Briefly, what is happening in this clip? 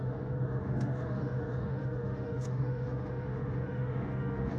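Passenger train running, heard from inside the carriage: a steady drone and rumble with a constant low hum and a higher held tone, and faint clicks now and then.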